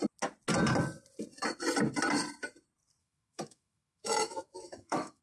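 Irregular metal clanks and scrapes from a long steel pry bar levering a VW Golf Mk5's front lower control arm down, with a pause of about a second midway.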